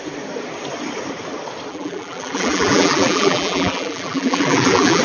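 Small sea waves washing in over a pebble shoreline. The wash grows louder about halfway through and swells again near the end.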